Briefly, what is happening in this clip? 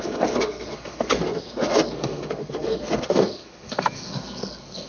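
A dashcam power cable being tucked by hand into the headliner seam above the windscreen: irregular rustling and scraping with many small clicks and taps as the headliner edge is pulled down and the cable pushed in.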